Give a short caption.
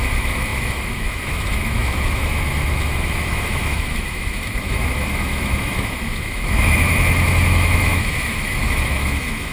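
A boat under way on the open sea.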